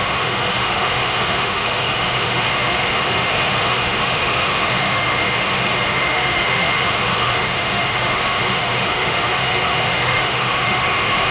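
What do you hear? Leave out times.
J34 turbojet running steadily at part throttle, a loud, even rushing noise with a high steady whine.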